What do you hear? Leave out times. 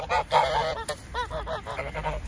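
A flock of white domestic geese honking, many short calls overlapping in quick succession.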